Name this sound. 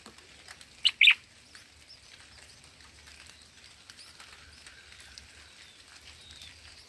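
bird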